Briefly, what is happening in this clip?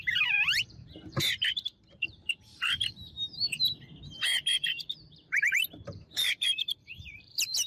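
Oriental magpie-robin (kacer) singing loudly.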